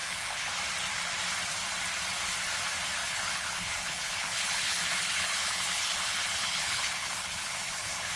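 Bacon, cabbage and green onions sizzling in oil in a frying pan while being tossed with silicone spatulas: a steady hiss, a little louder about halfway through.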